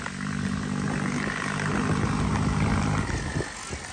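Tractor diesel engine running steadily, growing louder and then dropping away about three seconds in.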